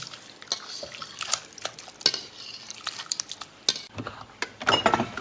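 Steel ladle clinking and scraping against an iron wok as a brothy stew of meat, mushrooms and glass noodles is scooped and slid into a glass bowl. Irregular clicks are mixed with the wet slop of broth, which comes heaviest about four seconds in.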